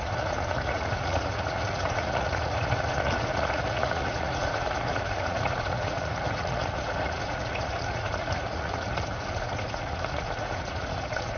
Sound effects > Objects / House appliances
Sizzling food 02
Kitchen cooking sound recorded in stereo.
Kitchen, Cooking, Food, Household